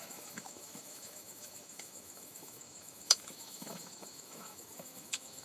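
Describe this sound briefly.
Close-up eating sounds of someone eating rice and fish by hand.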